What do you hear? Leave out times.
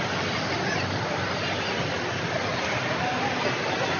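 The steady din of a large indoor water park: an even rush like falling water under the hubbub of a crowd echoing beneath the dome.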